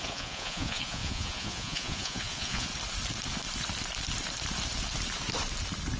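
Walleye pieces frying in oil in a skillet over a wood campfire: a steady sizzle with scattered sharp crackling pops.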